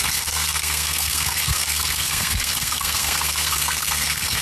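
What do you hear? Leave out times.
Water running steadily, a continuous rushing hiss like a nearby stream.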